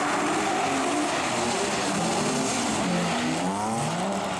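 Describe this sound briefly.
BMW 3 Series drift cars sliding: several engines revving up and dropping back again and again, overlapping, with tyres squealing.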